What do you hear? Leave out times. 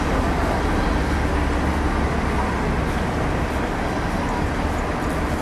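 Steady city street traffic noise, with a continuous low vehicle engine rumble under it.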